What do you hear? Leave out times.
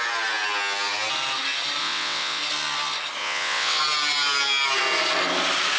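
Angle grinder with a thin cut-off wheel slicing through a sheet-metal inner fender well.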